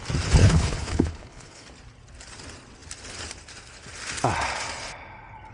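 Dry leaves and twigs rustling and crunching as gloved hands pull away undergrowth, then a brief falling swoosh about four seconds in.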